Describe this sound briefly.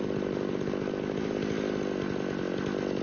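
92 cc G660 two-stroke chainsaw in a chainsaw mill, running at full throttle as it rips lengthwise through a thick cherry slab, its pitch wavering with the load.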